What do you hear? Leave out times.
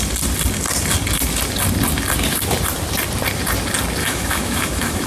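Mini lop rabbit chewing a cauliflower leaf.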